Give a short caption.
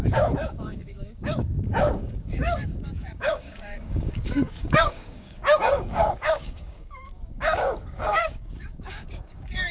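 Dogs barking in short barks on and off, mixed with indistinct voices.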